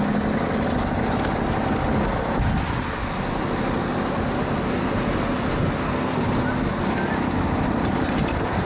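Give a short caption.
Engine of a GTM wood chipper running steadily at a constant pitch.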